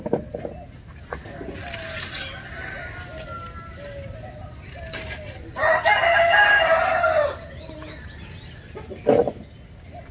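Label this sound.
rooster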